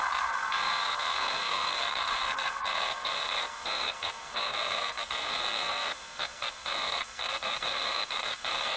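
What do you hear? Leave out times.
Traffic passing a parked car, heard as a steady hiss through a dashcam microphone.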